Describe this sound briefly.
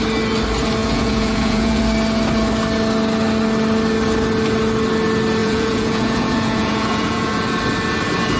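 Hydraulic power unit of a scrap metal baler running: a steady machine hum from its electric motor and pump.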